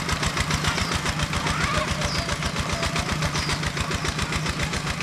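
Two-wheel walking tractor's single-cylinder diesel engine running steadily as it pulls a loaded trailer, with a fast, even beat.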